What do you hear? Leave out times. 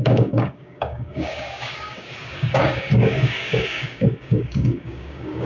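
Plastic knocks and clicks as a filter housing wrench is worked against a water purifier's clear plastic filter housing to unscrew it; the wet housing makes the wrench slip.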